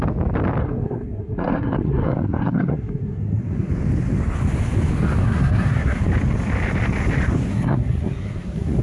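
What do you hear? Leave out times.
Strong wind buffeting the microphone, mixed with ocean surf breaking and washing onto a sandy beach.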